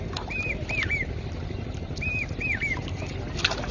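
High chirping calls in groups of three quick arched notes, repeating about every two seconds over a steady low rumble. Near the end comes a short burst of splashing as the line pole is pulled through the water.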